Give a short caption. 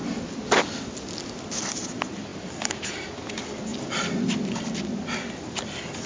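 Scattered sharp clicks and knocks and soft scuffs from a person exercising at a metal pull-up bar and moving about on concrete.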